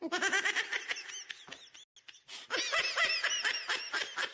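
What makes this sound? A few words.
dog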